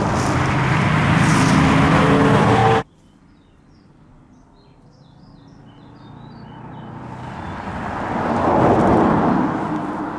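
Electric car's tyre and wind noise at road speed, cutting off abruptly about two and a half seconds in. Faint bird chirps follow, then a car passes, its noise swelling and fading away.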